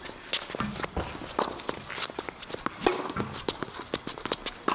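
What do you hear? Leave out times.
Tennis rally on an outdoor hard court.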